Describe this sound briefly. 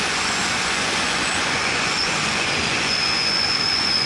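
Steady rush of wind and road noise from a vehicle driving at speed.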